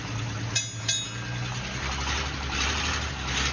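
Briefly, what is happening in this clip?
Vintage fire engine's engine running at low speed as the truck rolls slowly by, a steady low note that rises and falls a little with the throttle.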